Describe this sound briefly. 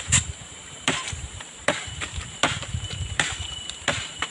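Machete chopping into a woody bajakah vine: a few uneven knocks.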